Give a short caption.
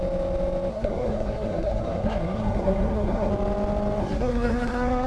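Honda CB650R's inline-four engine revving hard through the gears.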